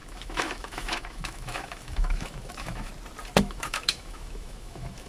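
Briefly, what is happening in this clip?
Scattered knocks, slaps and rustles of hand work: wet mud clods dropped into a mud-coated hull and bamboo strips being handled.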